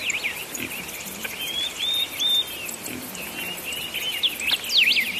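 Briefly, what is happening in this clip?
Recorded birdsong ambience: small birds chirping and trilling over a steady outdoor hiss.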